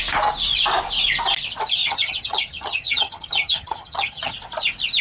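Chicks peeping in a rapid run of short, high, falling chirps, several a second, with a mother hen clucking, as they crowd to a bowl of feed.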